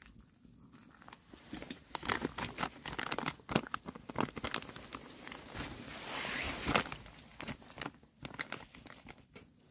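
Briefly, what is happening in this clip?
Crinkling and rustling of a paper freeze-dried meal pouch being opened and handled.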